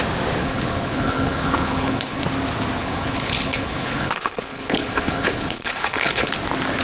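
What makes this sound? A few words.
film canister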